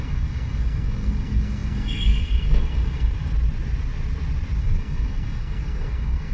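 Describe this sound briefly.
Suzuki Every Wagon (DA17W) kei van driving through a tunnel, heard from inside the cabin: a steady low rumble of road and engine noise.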